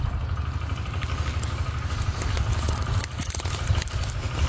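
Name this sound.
dry vegetation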